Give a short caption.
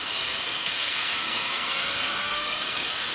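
Heavy wind rush over the microphone of an onboard action camera on a Locost racing car at speed, with the engine note faintly underneath.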